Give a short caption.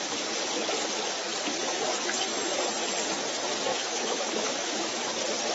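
Shallow, stony creek running steadily over rocks, with a few faint knocks.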